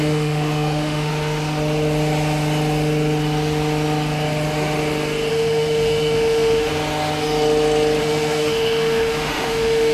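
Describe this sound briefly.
Steady droning hum of a motor or engine, holding one unchanging pitch throughout, under a light hiss.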